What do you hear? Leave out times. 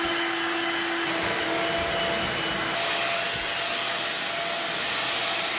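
Corded stick vacuum cleaner running steadily with a loud, even whine.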